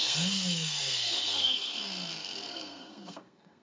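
Electrolux Ergorapido Lithium vacuum's small 18 V fan motor spinning up with a loud airy whine, then winding down over about three seconds, falling in pitch, with a knock near the end as it stops. The fan sits out of balance and the bearings seem a bit rough.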